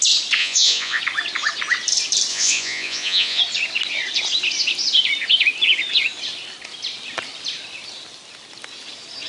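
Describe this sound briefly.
A chorus of songbirds singing and calling, with many short chirps and trills overlapping throughout.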